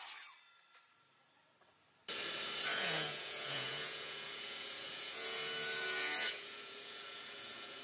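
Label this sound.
power saw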